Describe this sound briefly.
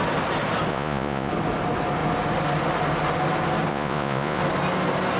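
Engine of a WWII DUKW amphibious duck boat running steadily as the boat cruises on the river, a constant low drone.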